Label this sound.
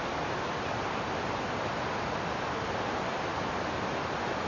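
waterfall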